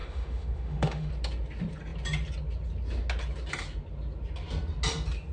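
Spoons and fingers clinking and scraping on plates, a scatter of light irregular clicks during a meal, over a steady low hum.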